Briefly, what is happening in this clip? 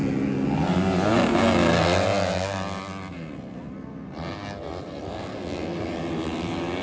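Off-road racing motorcycles revving hard through the gears, the engine note climbing and dropping in several loud swells as riders pass.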